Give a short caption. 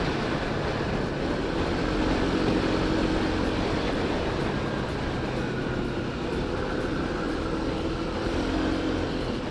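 Steady, loud wind noise on the camera of a moving motorcycle, with the engine running underneath at road speed.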